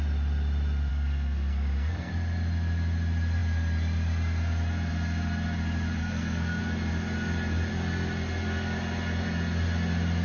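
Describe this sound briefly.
BMW K1600 bagger's inline-six engine running at a steady idle.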